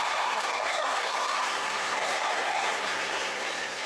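Audience applauding, with a few voices calling out over the clapping; the applause eases off toward the end.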